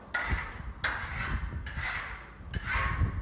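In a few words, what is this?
plaster trowel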